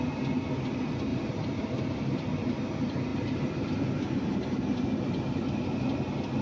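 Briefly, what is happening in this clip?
Large Caterpillar hydraulic excavator's diesel engine running steadily, heard close up from the machine's deck.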